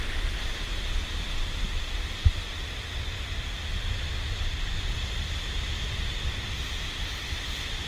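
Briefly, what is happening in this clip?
Ocean surf washing steadily around the wader, with wind buffeting the microphone in low gusts and a few sharp thumps.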